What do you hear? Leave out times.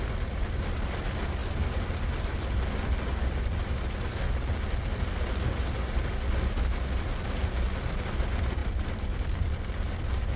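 A 2021 Ford Ranger XLT pickup driving slowly in 4x4 over a muddy road, heard from inside the cab: a steady low rumble of engine and tyres with a hiss of rain.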